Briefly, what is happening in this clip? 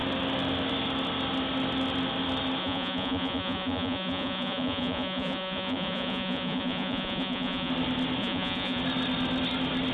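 Motorboat engine running steadily under way at speed, a constant hum over the rush of water and wind past the open boat.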